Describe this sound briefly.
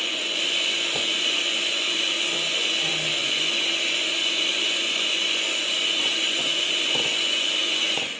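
Electric hand mixer running steadily, its beaters whisking egg whites for macaron meringue in a glass bowl, with a steady motor whine.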